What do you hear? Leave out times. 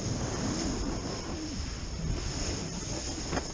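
Wind buffeting the action camera's microphone over the rush and spray of water off a wakeboard being towed across a lake.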